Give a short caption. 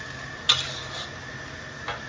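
Metal spatula stirring and tossing marrow, minced pork and glass noodles in a wok over a sizzle.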